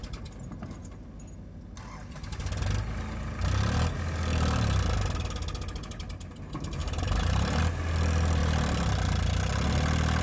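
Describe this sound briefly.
Diesel engines of a Powertrac farm tractor and a JCB backhoe loader running. The tractor is working as it turns and pulls a trolley loaded with soil. The engine sound dips briefly early on.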